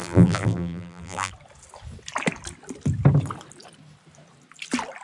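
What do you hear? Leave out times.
A canoe being paddled along a creek.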